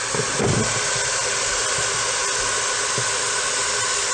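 Kitchen tap water running in a steady stream into a large metal pot of chopped red cabbage. A single knock sounds about half a second in.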